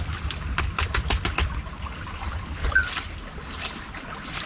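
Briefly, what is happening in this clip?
A small stream trickling steadily.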